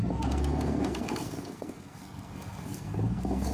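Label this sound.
car engine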